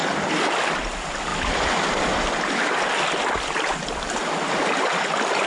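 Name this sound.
waves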